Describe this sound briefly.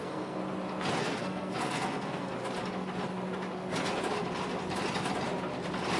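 Škoda 15TrM trolleybus driving, heard from the cab: a steady electric hum with frequent knocks and rattles from the body and fittings over the road.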